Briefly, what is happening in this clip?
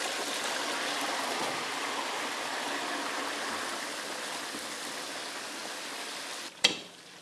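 Potato chips frying in hot oil, with a metal spoon clinking against the pot as they are lifted out.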